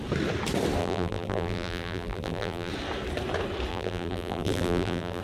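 New Year's Eve fireworks and firecrackers going off all around: irregular sharp bangs and crackles over a steady background rumble, with louder bangs about half a second in and again later on.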